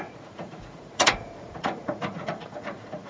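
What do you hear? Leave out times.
Irregular small metal clicks and scrapes as Torx screws are worked back and forth to start them into the sheet-metal hard-drive cage.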